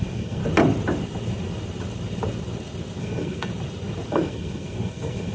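A few light plastic clicks and knocks as a bulb socket is worked against the back of a Dodge Dakota tail light housing to line up its keyways, the loudest about half a second in, over a steady low hum.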